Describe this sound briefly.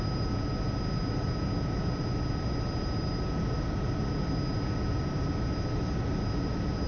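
Helicopter in flight, its engine and rotor running steadily, with a steady high whine held above the rotor noise.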